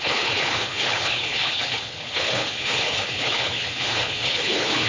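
Food sizzling in a frying pan on a lit gas burner: a steady hiss that swells and fades in waves.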